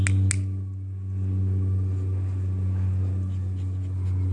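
A steady low droning hum with two sharp clicks about half a second in.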